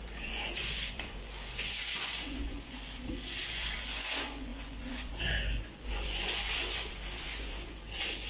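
Hands rubbing shampoo through long wet hair: soft, irregular squishing and rustling strokes.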